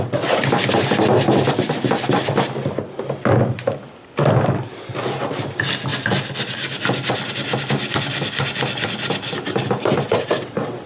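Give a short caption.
Metal-bristled wire brush scrubbing carbon deposits off a small Briggs & Stratton lawn mower engine's cylinder head in a tub of degreaser: a steady rasping rub of strokes, broken by short pauses and a few sharp knocks.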